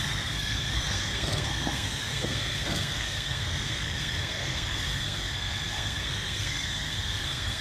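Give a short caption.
Continuous chorus of insects droning at one steady high pitch, over a low steady hum.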